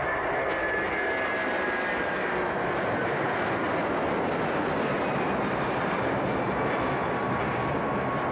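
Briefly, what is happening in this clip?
Airbus A340-600's four Rolls-Royce Trent 500 jet engines at take-off thrust as the airliner lifts off and climbs away.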